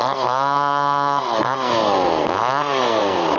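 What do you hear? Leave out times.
Vintage McCulloch two-stroke chainsaw revved up and down over and over while limbing a log, cutting off the branch stubs one after another.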